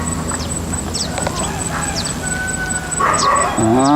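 A drawn-out animal call, rising then falling in pitch, near the end, over faint high chirps.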